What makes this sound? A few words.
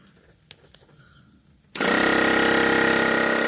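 air compressor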